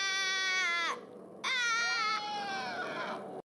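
A person's high-pitched screaming cries: two long wails of about a second and a half each, the first dropping in pitch as it starts and then holding, the second wavering and then fading.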